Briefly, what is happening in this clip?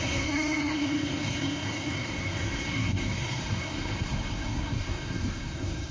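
Electric RC scale helicopter modelled on the Aérospatiale SA 315B Lama, in flight: the steady whine of its electric motor and gears over the whir of the rotor blades.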